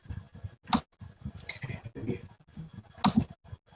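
Computer mouse clicks, sharp and close to the microphone: one about a second in, one a little past three seconds, and a quick double click at the end.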